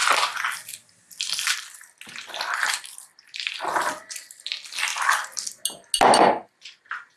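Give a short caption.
Wire whisk stirring thick fritter batter of flour, egg and chopped cooked apple in a glass bowl.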